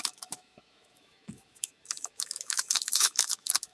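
The foil wrapper of a 2012 Panini Prizm Baseball card pack crinkling and tearing as it is pulled open by hand: irregular crackles, a brief pause about a second in, then denser crinkling.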